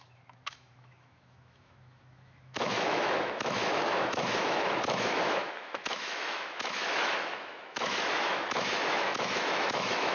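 Vepr-12 semi-automatic 12-gauge shotgun firing a rapid string of about ten shots, roughly one every three quarters of a second, starting about two and a half seconds in, each shot followed by a long echo. A few light clicks of handling come before the first shot.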